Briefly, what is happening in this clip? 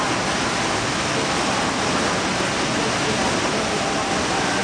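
Steady rush of falling water, even and unchanging.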